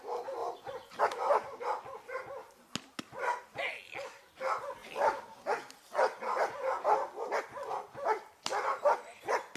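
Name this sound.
dog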